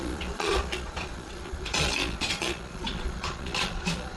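Aluminium pressure cooker lid being set on the pot and closed: a loud metal clunk about half a second in, then a few lighter knocks and scrapes.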